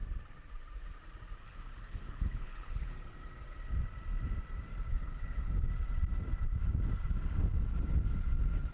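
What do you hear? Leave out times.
Electric motor of an e-bike whining under way.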